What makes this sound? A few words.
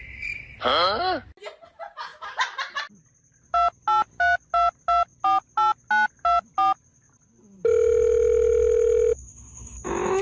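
phone tones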